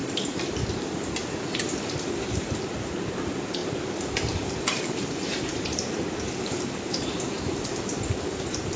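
Potato pakoras in gram-flour batter deep-frying in hot oil in a kadhai: a steady sizzle with scattered crackling pops.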